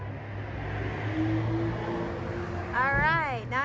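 Steady rumbling noise with a low hum, like an engine or traffic heard indoors, then a woman's voice with strongly swooping pitch starts about three seconds in.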